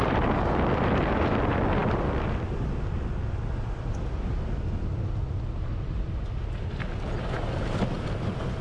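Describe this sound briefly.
Wind rushing over the microphone of a camera riding on a Honda PCX scooter, with the scooter's engine and road noise underneath.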